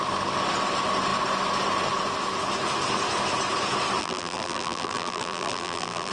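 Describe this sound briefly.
Plastic rope-making machinery running: a steady, loud mechanical din with a constant high hum over it.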